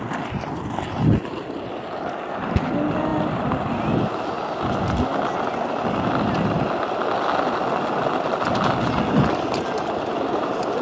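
Skateboard wheels rolling steadily on an asphalt path, a continuous rumbling hiss with a few low thumps.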